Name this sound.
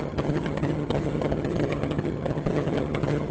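fireworks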